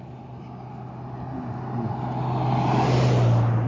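A car passing by on the road, growing louder to a peak about three seconds in, then beginning to fade.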